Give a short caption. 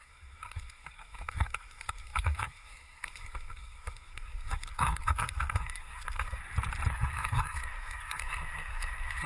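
Rolling ride over a rough gravel track.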